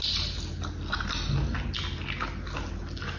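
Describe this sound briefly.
Close-miked chewing and biting of grilled rice with baby squid and petai: a run of short wet clicks and crunches from the mouth.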